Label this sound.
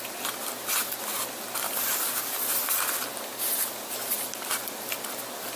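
screwdriver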